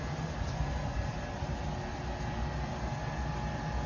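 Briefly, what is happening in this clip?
Railway station platform background noise: a steady low rumble with a few faint steady hums above it, and no train passing.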